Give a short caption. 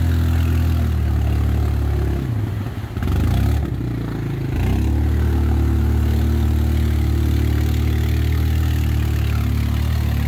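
Yamaha Kodiak 700 ATV's single-cylinder engine revving hard under load as its wheels spin, stuck in deep mud, with mud and water churning.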